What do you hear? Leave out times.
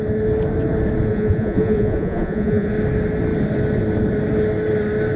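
Claas Jaguar 840 forage harvester working, chopping grass for silage, its engine and machinery running steadily with a steady whine over a heavy rumble, together with the tractor drawing the trailer alongside it.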